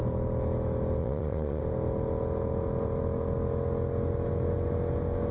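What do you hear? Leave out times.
Yamaha YZF-R7's parallel-twin engine running under way through an SC-Project exhaust, its pitch drifting gently with the throttle.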